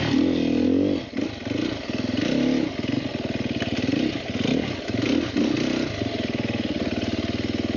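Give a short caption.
The single-cylinder four-stroke engine of a 2021 Sherco 300 SEF enduro motorcycle running under load on trail, its revs rising and falling with the throttle.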